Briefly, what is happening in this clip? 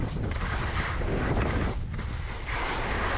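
Wind rushing over a skier's camera microphone during a downhill run, mixed with the skis scraping over soft spring snow.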